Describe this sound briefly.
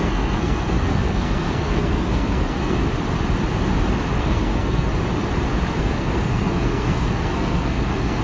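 Steady rush of white-water river rapids, with wind buffeting the microphone in low rumbling gusts.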